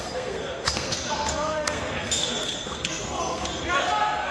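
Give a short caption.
A basketball bouncing on a hardwood gym floor during play, with players' voices throughout, all echoing in a large gym.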